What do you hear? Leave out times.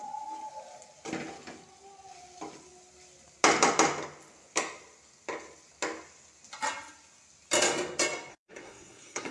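Wooden spatula stirring okra frying in oil in a metal pot.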